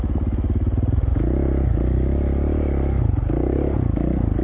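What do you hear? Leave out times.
Dirt bike engine running while the bike is ridden along rough single track, the throttle rising and falling in uneven surges.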